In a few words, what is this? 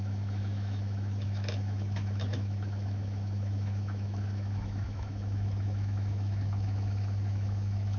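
aquarium pump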